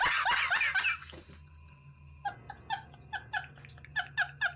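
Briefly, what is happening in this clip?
A man laughing hard in quick, loud, repeated bursts.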